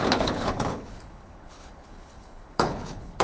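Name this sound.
hammer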